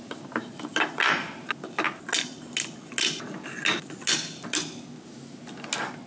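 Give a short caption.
Wooden toy train pieces clacking together as blocks are fitted onto wooden pegs and the carriages are set in line: a string of sharp wooden clicks and knocks, a pause.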